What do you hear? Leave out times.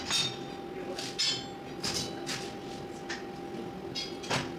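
Steel bars clinking and knocking against each other and the concrete floor as a bar is set into a welded iron window-grill frame.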